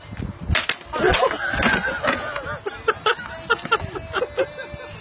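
A fall with a bicycle: several sharp cracks and clatter between about a half and one and a half seconds in, then a run of short, pitched calls that rise and fall a few times a second.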